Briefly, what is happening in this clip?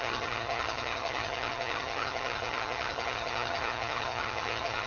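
Narrowboat's diesel engine running at a steady low throb while the boat moves through a low concrete culvert.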